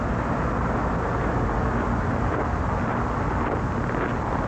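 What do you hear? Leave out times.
Steady low engine hum with wind noise on the microphone.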